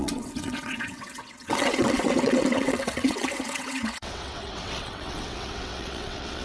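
Loud rushing, gushing water in two surges, cut off abruptly about three and a half seconds in. A steady low hum follows.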